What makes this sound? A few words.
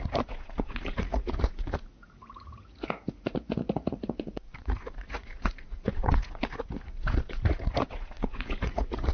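crackling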